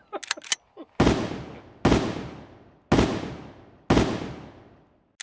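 Four shotgun blasts about a second apart, each ringing off in a long echo, with a few short sharp clicks about half a second in and again near the end.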